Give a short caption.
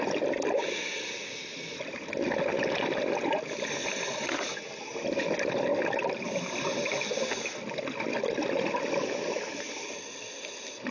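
Scuba diver breathing through a regulator underwater.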